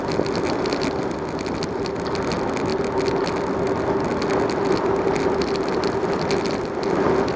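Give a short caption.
Bicycle riding along a paved road, heard from a camera mounted on the bike: a steady rolling whir from the tyres and drivetrain, with one constant low tone and light rattling and ticking.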